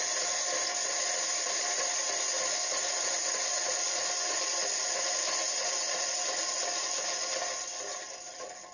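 The paddle-wheel drive of a model paddle steamer running, turning the paddle wheels: a steady mechanical whir with several steady tones, fading out over the last couple of seconds.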